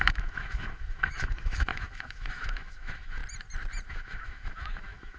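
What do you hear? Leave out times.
Rubbing, scraping and knocking of a GoPro Hero 3 Black in its housing, mounted on cardboard under a small dog's harness, jostled as the puppy moves through dry grass and leaves, over a constant low rumble.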